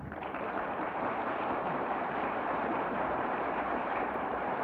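A crowd applauding, breaking out just after the start and holding steady.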